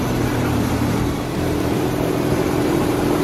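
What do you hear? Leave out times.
Classic Mustang's Ford inline-six engine running steadily at a constant speed, with an even hum.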